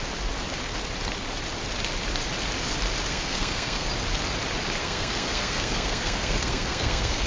ambiance enregistrée sur le tournage de bal poussiere dhenri duparc